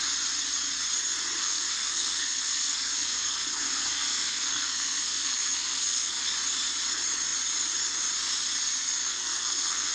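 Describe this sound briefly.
Abrasive media-blasting nozzle running continuously: a loud, steady hiss of compressed air and grit striking the bare steel inside a Mk1 Ford Transit van body, stripping it back.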